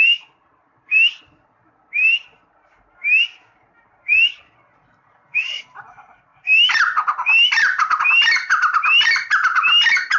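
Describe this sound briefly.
Grey francolin (teetar) calling.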